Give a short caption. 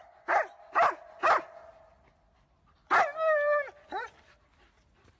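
German Shepherd dog barking and whining.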